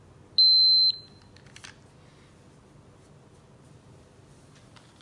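Handheld blood glucose meter giving one loud, steady, high-pitched beep lasting about half a second, the signal that its test strip has taken up the blood sample from the cat's pricked ear. A second beep starts near the end.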